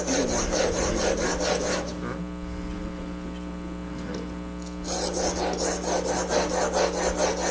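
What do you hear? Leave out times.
Steel blade in a honing guide scraped back and forth on a sharpening stone in rapid strokes, working a really rough edge.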